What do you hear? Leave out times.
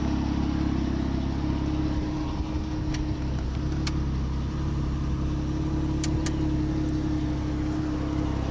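Porsche Boxster RS60's flat-six engine idling steadily, with no revving.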